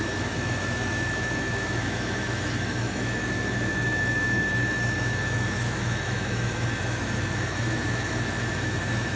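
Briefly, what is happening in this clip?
Steady machine noise: an even hum with a thin high whine held over it.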